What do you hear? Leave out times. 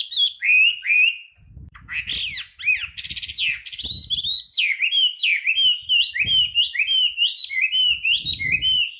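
Chinese hwamei singing loud, fast phrases of rich whistles and sliding notes. The phrases are broken by rapid rolling trills of quickly repeated notes and come in long bursts with brief pauses between them.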